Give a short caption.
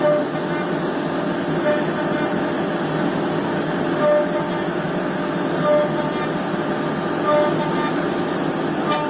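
MultiCam CNC router spindle running with a dovetail bit, cutting dovetail joints into panel stock.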